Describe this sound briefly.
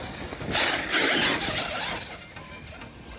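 Electric RC monster trucks running over grass, their motors and tyres on the turf.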